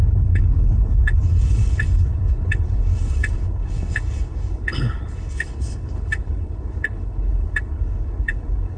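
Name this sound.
turn signal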